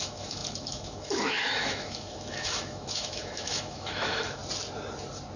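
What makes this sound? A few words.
dough kneading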